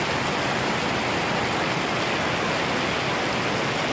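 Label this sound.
rain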